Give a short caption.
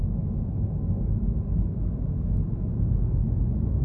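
Steady low rumble of road and engine noise inside a moving car's cabin.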